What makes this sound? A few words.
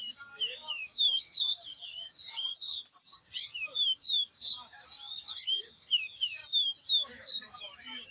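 seedeater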